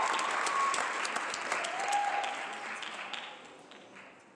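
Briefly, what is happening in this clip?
Audience applauding and cheering, with high-pitched whoops over the clapping.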